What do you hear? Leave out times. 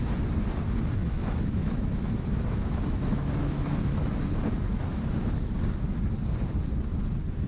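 Small scooter engine pulling away.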